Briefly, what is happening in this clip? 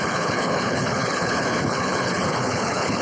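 Freight train of tank wagons rolling steadily past: a continuous, unbroken noise of steel wheels running on the rails, even in loudness throughout.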